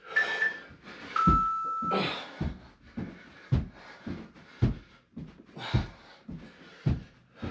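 A workout interval timer gives a short countdown beep, then a longer, lower start beep. After it, a man pants hard while heavy thuds from the exercise land about once a second.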